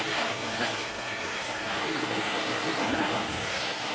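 Waves surging over a sandy shore: a steady rushing noise of churning water, a little louder about three seconds in.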